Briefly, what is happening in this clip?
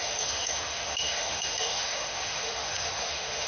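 A metal spoon clinking and scraping against a plate while eating: small irregular clicks over a steady background hiss.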